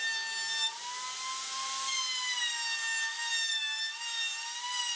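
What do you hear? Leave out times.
A table-mounted circular saw running and ripping pine strips, its motor whine dipping in pitch as each board is fed through.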